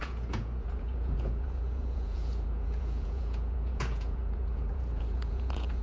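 A city bus's engine runs with a steady low rumble, heard from inside the passenger cabin. A few short clicks or rattles break through now and then.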